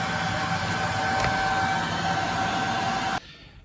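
Steady whirring hiss with a faint hum, as of a MIG welder's cooling fan running after welding; it cuts off abruptly near the end.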